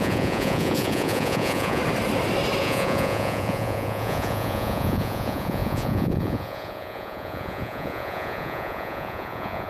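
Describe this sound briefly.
SEPTA Silverliner V electric commuter train passing close by.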